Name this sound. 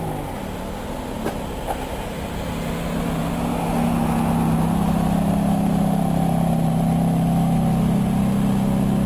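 car engine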